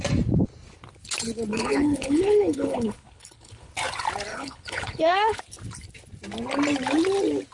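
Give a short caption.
Water splashing and sloshing in a steel basin as a baby is washed by hand, with several short wordless voice sounds in between.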